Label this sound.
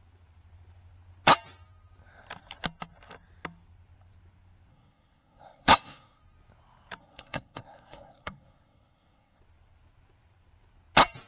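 air rifle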